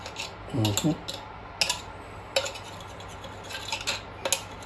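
A handful of sharp metallic clicks and clinks, spaced irregularly, as a red pump oil can is worked over an aluminium motorcycle cam cover to oil the rocker bores.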